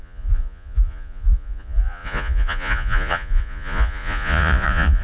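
Footfalls of a racer moving along a muddy trail, a low thud about twice a second from each stride jolting the body-worn camera, with a stretch of sloshing, splashing noise from about two seconds in until near the end.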